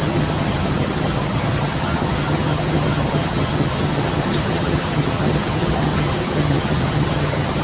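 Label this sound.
insects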